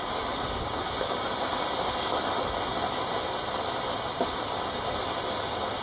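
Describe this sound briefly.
Uncooked potassium nitrate and sugar (candy) rocket motor in its slow-burning stage, hissing steadily as it pours out white smoke.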